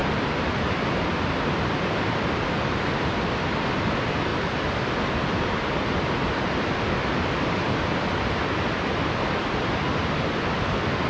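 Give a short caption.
A steady, even rushing noise, wind-like, holding one level throughout with no gusts or separate events.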